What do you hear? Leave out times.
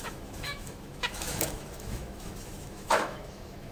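White zebra finches fluttering their wings in a wire cage, with scattered clicks and knocks as they hop and land.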